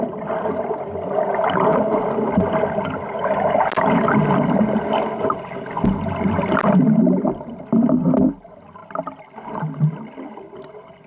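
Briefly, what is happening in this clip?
Muffled underwater noise picked up by a camera in its housing below a boat: water surging and rushing over the housing in swells, with a steady hum and sharp knocks and clicks scattered through.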